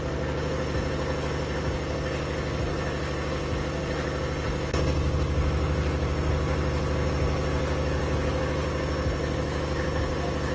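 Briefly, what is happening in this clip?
Rebuilt Cummins QSM11 inline-six diesel engine running steadily.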